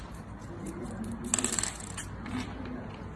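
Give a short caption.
Small plastic and metal parts of sliding-door rollers (nylon wheels, bolts, nuts and washers) clicking and clattering as they are handled and set down on a wooden board.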